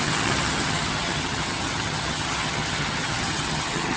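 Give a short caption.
Steady rushing of a flood-swollen stream, the Nala Lai's fast muddy water running high.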